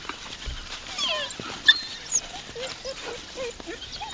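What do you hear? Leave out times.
A pack of African wild dogs twittering.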